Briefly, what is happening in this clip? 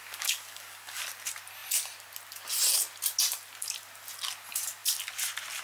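Close-up wet eating sounds: chewing and lip smacking with many short sharp clicks and squishes, as saucy Cajun seafood and rice are eaten by hand. A faint steady low hum runs underneath.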